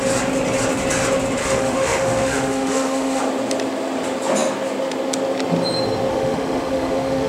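Kone EcoDisc elevator car travelling down: steady ride noise inside the cab, a constant hum over an even rush, with a few light clicks.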